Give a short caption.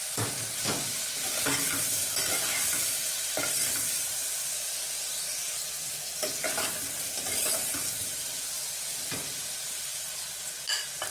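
Chicken frying in hot oil in an aluminium pressure cooker. A few light knocks come first.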